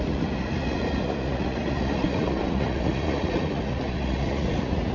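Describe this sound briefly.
Freight train of steel hopper cars rolling past close by: a steady rumble and clatter of wheels over the rail joints, with no pause between the cars.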